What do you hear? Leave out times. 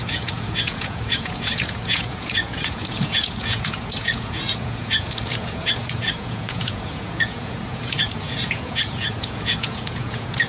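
Wet mud squelching and slapping under a bare hand as it smooths the walls of a mud-lined pit, heard as many short, irregular wet clicks and smacks. A faint, steady high-pitched tone runs underneath.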